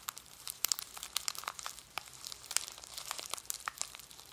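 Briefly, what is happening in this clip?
A packaged brush being handled, its wrapping crinkling in a dense, irregular run of small crackles.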